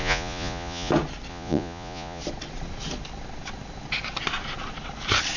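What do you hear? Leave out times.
Handling of a cardboard CD sleeve and disc: scattered taps and clicks.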